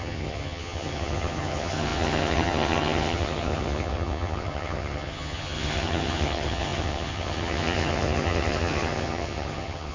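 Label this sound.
sea waves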